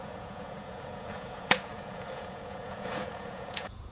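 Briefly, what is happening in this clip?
A metal spoon clicking and knocking a few times against a stainless-steel bowl as foam is skimmed off lamb broth coming to the boil in a cauldron, over a steady low hiss.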